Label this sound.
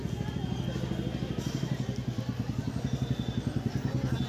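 motorcycle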